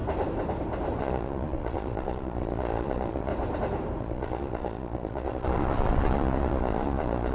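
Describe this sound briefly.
A train running past, a steady rumble with wheels clattering over the rails.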